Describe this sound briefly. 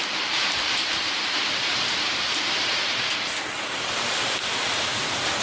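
Heavy rain pouring down steadily during a thunderstorm, an even hiss of rain on foliage and roofs.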